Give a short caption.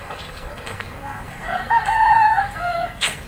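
A bird calling.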